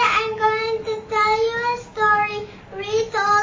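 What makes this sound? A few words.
child singing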